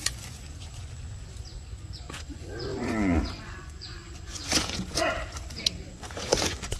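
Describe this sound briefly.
A knife blade cutting and prying at a rotting palm trunk, giving several short sharp knocks and scrapes against the fibrous wood.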